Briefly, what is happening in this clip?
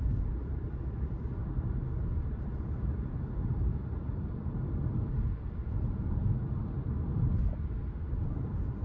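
Steady low rumble of engine and tyre noise inside a car's cabin while it drives along a highway.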